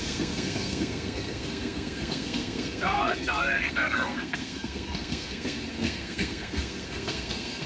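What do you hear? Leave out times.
Freight cars of a slow-moving train rolling past: a steady rumble and rattle of the cars, with the clickety-clack of steel wheels over rail joints.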